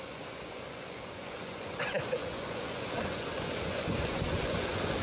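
Steady rushing hiss of water pouring down from a small cliffside waterfall, with a brief vocal sound about two seconds in.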